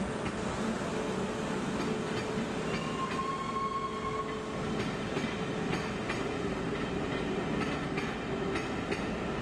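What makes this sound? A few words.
passenger train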